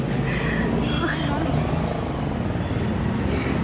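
A woman crying aloud in distress, her voice breaking into short wavering sobs, with other voices close by.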